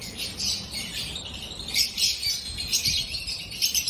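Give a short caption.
A dense chorus of many caged finches and lovebirds chirping and twittering, high sharp chirps overlapping constantly.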